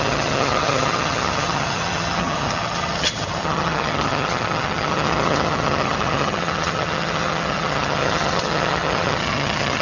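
John Deere utility tractor's diesel engine running steadily under load as its front loader pushes a fallen tree limb, with a single knock about a third of the way in.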